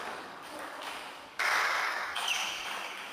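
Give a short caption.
Table tennis rally: the ball clicks sharply off bats and table in quick, uneven succession, ringing in a reverberant hall.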